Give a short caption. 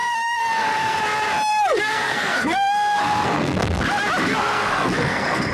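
Two men screaming as riders on a reverse-bungee slingshot ride: long, held high screams that break off with a sharp drop in pitch.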